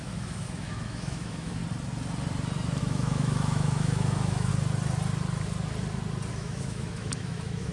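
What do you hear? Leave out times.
Road traffic going by.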